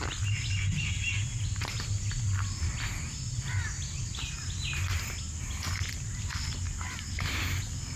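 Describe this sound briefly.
Rural outdoor ambience.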